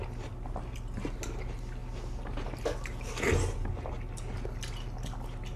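Bites into and chewing of juicy seedless watermelon close to the microphone: wet crunches and mouth clicks, with a louder bite about three seconds in.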